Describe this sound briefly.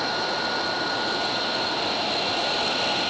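F-35B jet engine (F135 turbofan) running at taxi power.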